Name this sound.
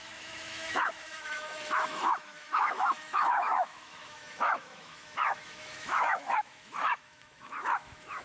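dog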